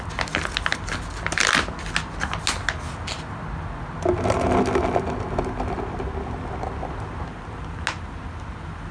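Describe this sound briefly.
Irregular small clicks and crinkling, as of packaging or objects being handled, in a small room.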